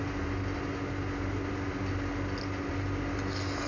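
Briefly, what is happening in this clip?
Instant noodles being eaten from a spoon over a steady machine hum.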